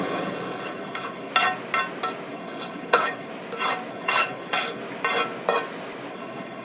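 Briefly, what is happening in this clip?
Sharp clinks of metal tongs against a nonstick frying pan and a ceramic plate as fried pierogi and diced onion are moved from the pan onto the plate.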